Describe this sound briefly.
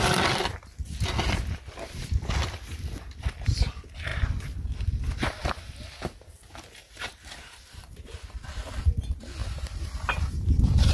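Scattered knocks and scuffs of hand building work: footsteps on rough ground and concrete blocks and tools being handled, with a low rumble underneath.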